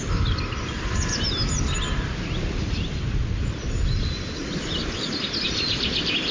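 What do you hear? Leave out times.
Birds chirping and calling in scattered short trills over a steady low wash of lake water.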